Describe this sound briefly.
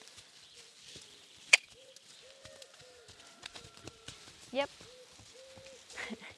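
A horse trotting and cantering around a sand round pen, its hoofbeats soft and faint. Three sharp clicks stand out above everything else, and a bird's low hooting notes repeat in the background.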